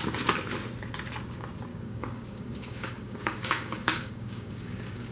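Sticker sheets being handled and laid down on a table: soft rustles and light taps, several in the first four seconds, over a faint steady hum.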